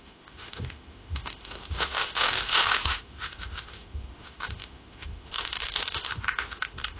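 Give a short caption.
Senegal parrot crunching a prawn cracker in its beak.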